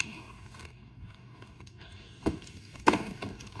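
Cardboard advent calendar being handled: a few sharp clicks and knocks against the box, the loudest about three seconds in.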